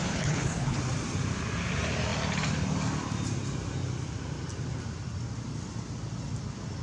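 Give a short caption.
Steady road traffic noise with a low engine hum.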